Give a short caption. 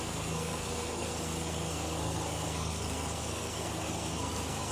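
Motor and alternator set running steadily with an even whirr and hum. The alternator is driven by an electric motor as its prime mover.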